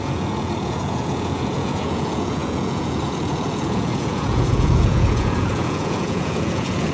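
Combine harvester running as it cuts and threshes a standing wheat crop: a steady mechanical drone from its engine and machinery, briefly louder and deeper about two-thirds of the way through.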